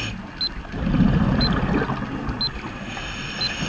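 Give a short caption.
Scuba diver breathing through a regulator underwater.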